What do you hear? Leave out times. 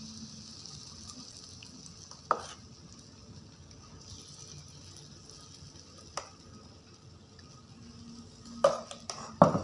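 Martabak batter poured into a hot, oiled nonstick frying pan.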